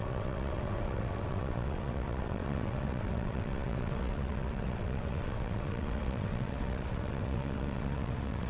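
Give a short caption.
Motorbike on the move.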